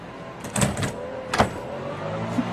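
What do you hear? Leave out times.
A lawnmower engine running.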